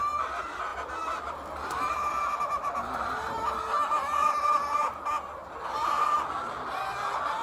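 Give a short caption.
A flock of hens clucking and calling, many voices overlapping at a steady level.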